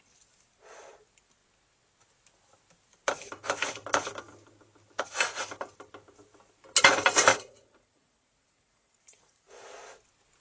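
Handling sounds at a workbench: a faint short rustle about a second in, then three bursts of clattering rattle, the loudest about seven seconds in, as soldering tools and the wire are handled.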